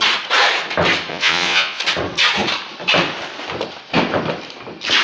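Cardboard cartons being handled and stacked: a rapid run of thuds and scrapes as boxes are set down and slid against one another, about one or two a second.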